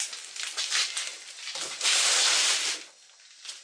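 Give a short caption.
A blade slicing and scraping through a water heater's cardboard shipping box in three longer strokes, with scattered knocks and rustles from handling the box.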